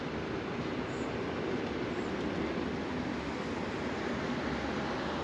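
Freight train passing: the steady noise of its wagons rolling along the rails.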